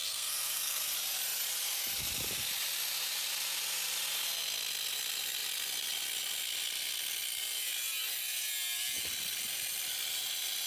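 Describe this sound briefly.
Corded angle grinder with a cutting disc grinding a groove into a concrete floor. It starts suddenly and runs loud and steady.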